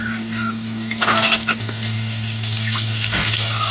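Domestic chickens clucking in short scattered calls, with a brief rustle about a second in over a steady low hum.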